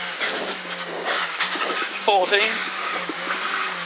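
Rally car's engine running hard with steady gravel and tyre noise, heard from inside the cabin, as the car slows and shifts down from fourth to second for a tight, slippery left-hand corner.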